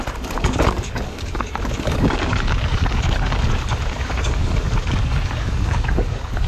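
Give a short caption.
Mountain bike ridden on a dirt trail, heard from a camera on the rider.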